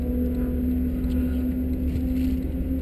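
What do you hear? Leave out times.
BMW M52B28 2.8-litre inline-six idling steadily in a stationary E30, heard from inside the cabin.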